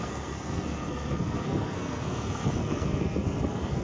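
Wind buffeting the microphone outdoors, a gusty low rumble that gets a little stronger about halfway through.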